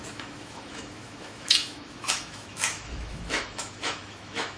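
Close-miked chewing of a mouthful of boiled sausage: soft wet mouth clicks and smacks, about two a second, starting a little under two seconds in.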